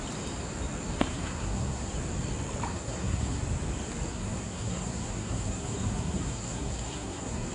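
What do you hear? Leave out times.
Crickets chirping in a steady chorus, with a continuous high trill over rows of repeating chirps and a low rumbling background, broken by a few faint clicks.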